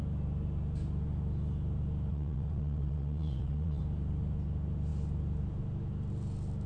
The sounds of a train between two stations